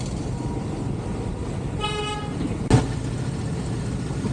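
Steady road traffic and engine noise, with a vehicle horn tooting once for about half a second around two seconds in. A sharp click follows just after.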